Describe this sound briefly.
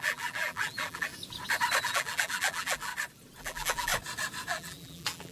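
Handsaw cutting through a piece of timber: two spells of quick, rhythmic strokes.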